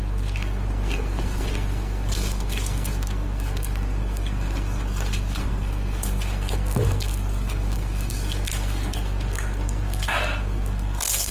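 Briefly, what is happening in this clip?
Close-up eating sounds of two people biting and chewing pizza topped with crisp potato chips: scattered crunches.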